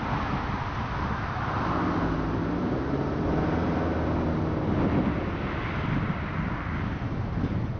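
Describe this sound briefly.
Car driving on city streets: steady road and wind noise.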